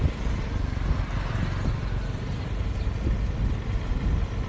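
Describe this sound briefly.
A moving road vehicle: steady engine and road rumble, with uneven low wind buffeting on the microphone.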